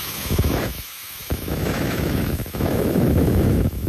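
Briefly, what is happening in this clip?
BESTARC BTC500DP plasma cutter's torch cutting through quarter-inch steel plate at 35 amps, 55 PSI air. A low steady hum comes first.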